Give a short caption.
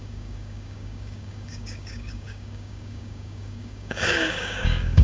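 A man laughing almost silently.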